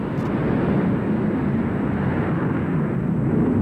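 F-15 Eagle fighter's twin jet engines at takeoff power in afterburner on the takeoff roll, a loud steady jet noise. It grows louder about half a second in and then holds.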